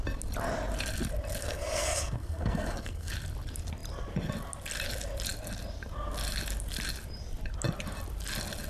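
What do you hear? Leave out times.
Close-miked hand mixing rice into curry on a plate: wet squishing of the rice and sauce, with fingertips clicking and scraping against the plate in an irregular run of small sounds. Mouth chewing sounds mixed in.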